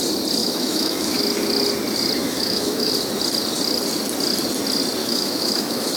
Parque da Cantareira - Núcleo do Engordador - Trilha da Mountain Bike - v
Register of activity